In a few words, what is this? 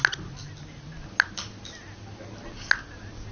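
clicks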